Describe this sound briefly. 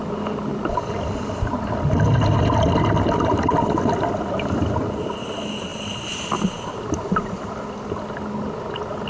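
Scuba diver breathing underwater through a demand regulator.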